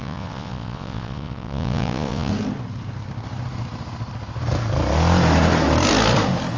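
Yamaha Raptor sport ATV engine revving as the quad rides along, rising in pitch around one and a half seconds in. It then passes close by, loudest between about five and a half and six and a half seconds in, and fades away.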